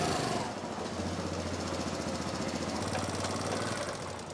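Small motorcycle engine running close by with a rapid, even chug, then switched off with a click near the end.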